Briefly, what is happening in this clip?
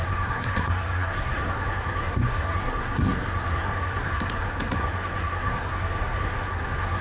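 Scattered clicks of a computer keyboard and mouse.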